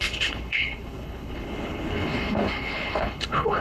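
Quick spritzes of a makeup setting spray misted onto the face, ending with one louder spray about a second in. A faint murmured voice follows near the end.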